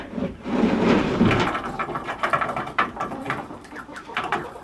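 Hinged wooden chicken roost of 2x4s and slats being lifted and swung up on its pivots, its lumber scraping and knocking against the coop framing, with several sharp knocks.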